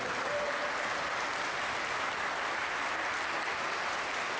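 Audience applauding, a steady, sustained clapping.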